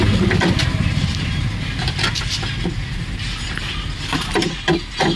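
Scattered sharp clicks and knocks as a Maruti Zen's tailgate lock is set in place and bolted to the hatch, the loudest about half a second in and a run of them near the end. A low vehicle rumble underneath fades after about a second.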